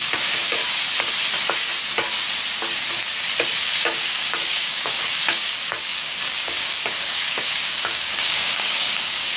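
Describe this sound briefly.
Chopped ingredients sizzling as they fry in a stainless steel pot.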